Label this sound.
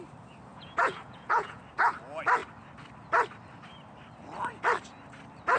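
dog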